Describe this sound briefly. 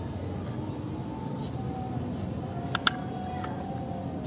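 Small clicks and knocks of plastic toy-car parts being handled.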